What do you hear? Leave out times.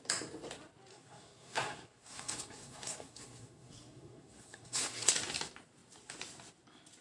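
Packaging handled during an unboxing: a cardboard box opened and a paper instruction leaflet unfolded and turned, making irregular rustles, crinkles and clicks.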